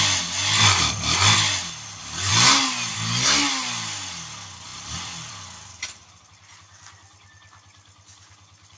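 Yamaha XTZ125's single-cylinder four-stroke engine revved in a series of quick blips, its pitch rising and falling several times. About five and a half seconds in it drops back to a quieter, steady idle.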